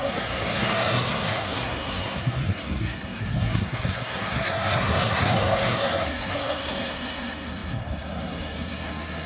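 Pro Boat Voracity RC speedboat running fast across the water, the whine of its brushless electric motor wavering in pitch as it turns and passes close, over wind noise on the microphone and breaking surf.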